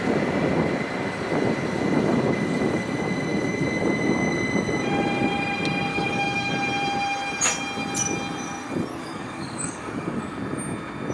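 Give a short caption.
Südostbahn electric train pulling in along the platform: a pulsing rumble of wheels on the rails.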